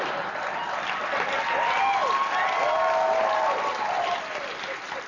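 Studio audience applauding after a punchline, with voices calling out over the clapping; the applause fades near the end.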